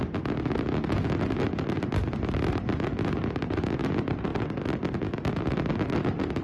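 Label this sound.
fireworks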